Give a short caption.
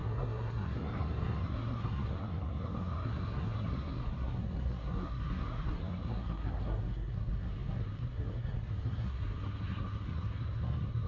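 Triumph Speed Twin 900's parallel-twin engine running at low, steady revs, with road and wind noise from the moving motorcycle.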